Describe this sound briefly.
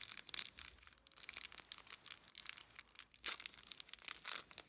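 Plastic wrapping crinkling and tearing as a small packet is pinched and pulled open by hand, in two spells of dense crackling.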